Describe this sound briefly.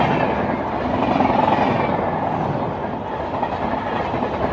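LHB passenger coaches of an express train running past at speed: a steady rush of wheel and rail noise with rhythmic clickety-clack as the wheels cross rail joints.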